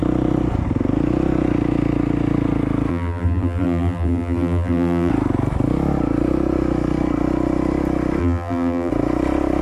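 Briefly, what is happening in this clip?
450cc four-stroke single-cylinder dirt bike engine running under way, its note rising and falling with the throttle, with a few brief drops as the throttle closes.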